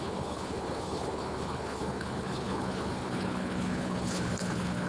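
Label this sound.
engine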